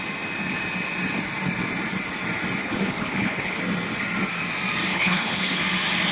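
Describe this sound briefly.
Servo-driven film slitting and rewinding machine running at speed, a steady whine over a hiss from the rollers and travelling film web.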